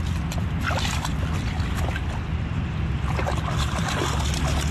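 Light splashing and sloshing of pond water as a Great Pyrenees paddles, with scattered small splashes that cluster about three and a half seconds in, over a steady low rumble.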